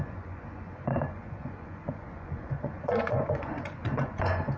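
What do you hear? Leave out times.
Metal fork clinking and scraping against a food container and an air fryer basket as chicken drumsticks are forked out and dropped in.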